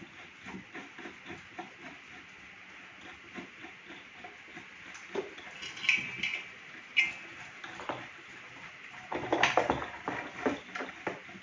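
Parts of a Freesub P8001X heat press being handled and fitted together: scattered clicks and knocks of hard plastic and metal. There are a few short ringing clinks about five and a half to seven seconds in, and a louder cluster of knocks and clatter around nine and a half seconds in.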